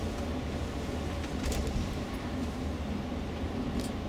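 Steady engine and road rumble heard from inside a moving tour coach, with a short rattle or knock about one and a half seconds in and a fainter one near the end.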